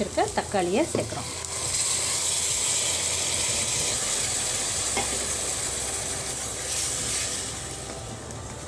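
Blended tomato mixture poured into a hot pressure cooker of fried onions and spices, sizzling loudly from about one and a half seconds in as it hits the hot masala, then dying down to a softer sizzle near the end as it is stirred with a wooden spoon.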